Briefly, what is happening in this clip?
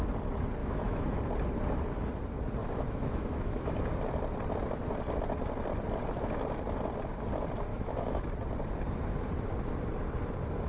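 Heavily loaded motorcycle riding over a loose sandy track: the engine runs steadily under load amid a continuous rush of riding noise, with no pauses.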